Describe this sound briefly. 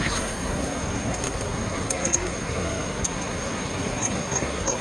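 Shallow river running over a stony bed, a steady rushing.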